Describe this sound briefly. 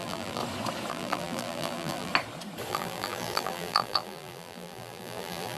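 A stream runs steadily under repeated knocks and clinks of a pestle pounding in a stone mortar, with a few sharper clacks standing out.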